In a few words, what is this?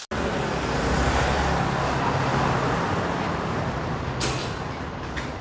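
traffic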